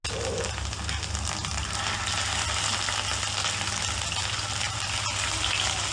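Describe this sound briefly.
Cornflour-battered chicken strips shallow-frying in hot oil in a nonstick pan: a steady, dense sizzle with fine crackling as pieces are added.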